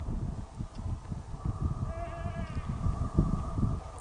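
A feral goat bleating in one long wavering call, heard faintly, over a low irregular rumble.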